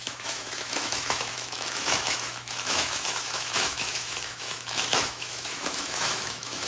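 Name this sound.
plastic wrap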